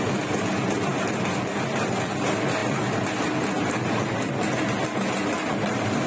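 Drums beaten without a break, mixed with the noise of a large crowd, making one loud, steady din.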